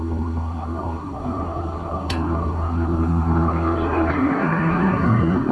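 A steady low hum with faint steady tones in it, swelling a little and easing near the end, and a single sharp click midway.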